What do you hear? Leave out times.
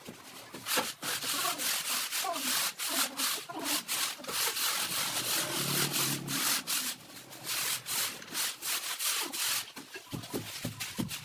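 Hand trowel scraping and rubbing across damp sand-cement floor screed, a gritty scraping in repeated strokes with brief pauses.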